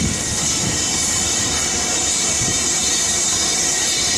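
Steam locomotives at a station: a steady, loud hiss of escaping steam over the low rumble of the BR Standard 7 Pacific rolling slowly. Uneven low beats from the moving engine die away about two seconds in.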